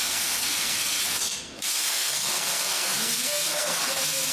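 CNC plasma cutter's torch giving a loud, steady hiss of air and arc as it cuts steel plate. The hiss drops away briefly just before one and a half seconds in and then starts again abruptly as the torch fires for the next cut.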